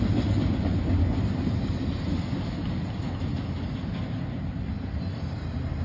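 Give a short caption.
Intermodal freight train cars rolling past, their steel wheels running steadily on the rails.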